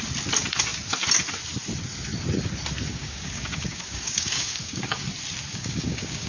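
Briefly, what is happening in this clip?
Bicycle rattling and clicking as it rides over a rough, cracked path and across a small footbridge, with low wind rumble on the microphone.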